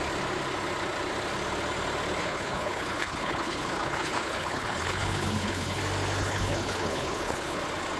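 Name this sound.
crane engine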